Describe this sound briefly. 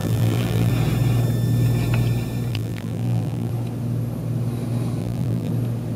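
Steady low hum of room tone, with a few faint clicks.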